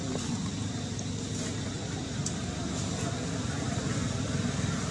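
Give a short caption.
Steady outdoor background noise with a heavy low rumble.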